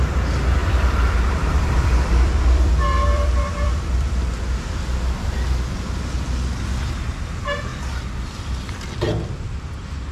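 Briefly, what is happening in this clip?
Road traffic rumbling past.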